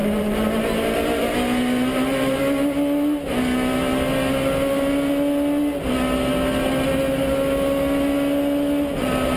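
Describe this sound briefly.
Citroën Saxo Kit Car's 1.6-litre four-cylinder engine heard from inside the cabin, driven flat out.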